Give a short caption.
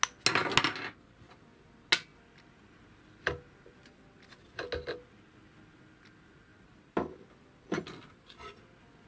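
Metal parts of a Soviet IE 9701 bench grinder clinking and knocking as it is taken apart by hand: the outer flange and grinding wheel come off the shaft.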